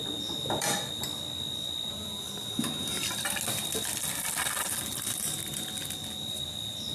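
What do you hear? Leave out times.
A steel spoon clinks and scrapes against a steel pan as thickened milk pudding is poured and scraped out into a steel bowl.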